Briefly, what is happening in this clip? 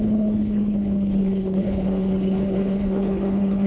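Toyota AE86's engine running hard at high revs from inside the cabin on track, its pitch rising and falling with throttle and gear changes.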